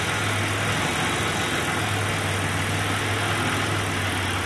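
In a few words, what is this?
car engine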